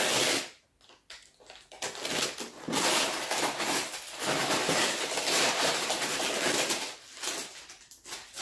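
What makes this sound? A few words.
paper bag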